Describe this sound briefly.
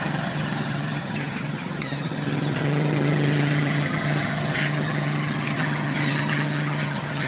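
A motor vehicle's engine running nearby: a steady low drone that swells and eases in loudness, with a few faint clicks over it.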